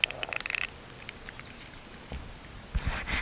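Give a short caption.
Camera in a waterproof housing being lifted out of shallow lake water and handled: a short rapid crackling burst of water as it breaks the surface.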